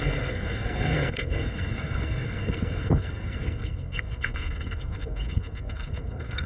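Handling noise as a freshly painted steel spanner wrench is lifted off a plywood board: a sharp knock about three seconds in, then light scraping and crackling. The sound cuts off suddenly near the end.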